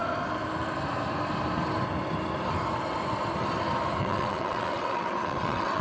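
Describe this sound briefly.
Sur-Ron X electric dirt bike's motor whining as it rides.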